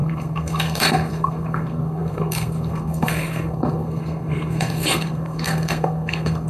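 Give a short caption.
Jindo dog chewing and crunching an elephant-fish treat.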